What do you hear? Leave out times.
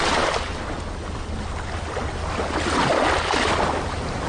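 Ocean waves washing in.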